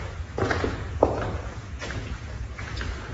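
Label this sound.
footsteps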